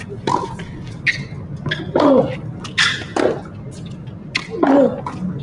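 Tennis rally: a ball struck back and forth with rackets in a series of sharp hits about a second apart, several of them with a player's short grunt.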